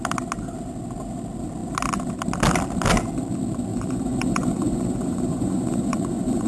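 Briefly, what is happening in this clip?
Wind and road rumble on the microphone of a camera riding along on a moving bicycle, with sharp rattles and knocks as the bike goes over bumps in the surface.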